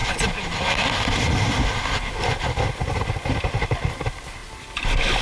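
Knocking and rustling handling noise in a small aluminum boat, with a sharp knock about a second in and a heavy thump near the end.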